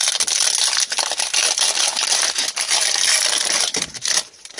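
Foil hockey card pack being torn open and crinkled by hand: a dense, loud crackle of wrapper that dies away about four and a half seconds in.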